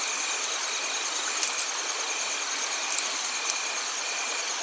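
Crickets trilling steadily over an even hiss of running stream water, with a few faint clicks.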